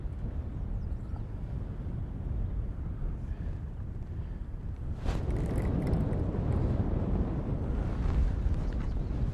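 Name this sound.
wind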